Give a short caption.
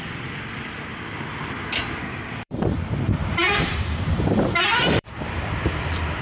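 Steady engine and road noise inside a moving non-AC sleeper bus, broken into several short clips.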